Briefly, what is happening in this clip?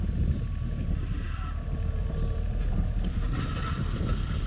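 Terex mini excavator's diesel engine running steadily under load as it digs and moves dirt.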